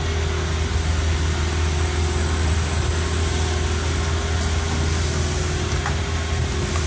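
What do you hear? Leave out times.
Crane barge's engine running steadily with a low, even hum.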